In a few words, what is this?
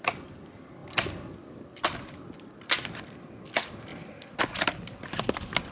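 batoning wood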